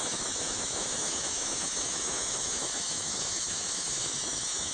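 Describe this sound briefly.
Plastic media blasting: a blast nozzle hisses steadily as compressed air drives plastic grit onto a 1954 Corvette's fiberglass body, stripping the paint.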